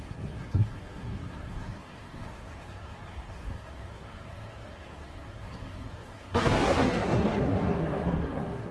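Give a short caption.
Steady rain falling.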